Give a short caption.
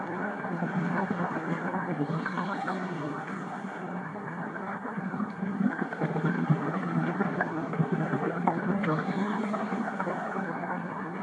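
Muffled underwater bubbling and gurgling from scuba divers' exhaled regulator bubbles, heard through an underwater camera housing, rising and falling in uneven surges.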